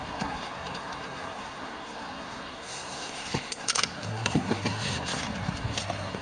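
Metal strap buckles and clips clinking and tapping against a metal crossbar and U-bolt as nylon webbing straps are threaded and pulled tight. The clicks come in a cluster from about three seconds in to past six, with a low hum in the middle, over a steady hiss.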